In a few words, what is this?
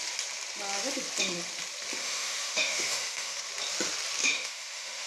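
frying vegetables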